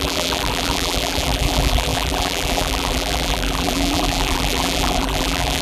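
Steady outdoor background hiss with wind rumbling on the microphone.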